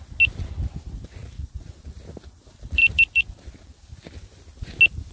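Short high-pitched beeps: a single beep, then a quick run of three, then one more, over a low rumble.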